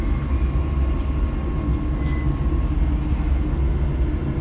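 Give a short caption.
5-ton electric forklift driving through the warehouse: a steady low rumble from the truck rolling over the floor, with a faint high electric-motor whine that comes and goes and a few light ticks and rattles.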